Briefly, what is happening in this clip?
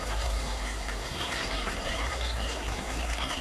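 Great spotted woodpecker nestlings begging from the nest hole.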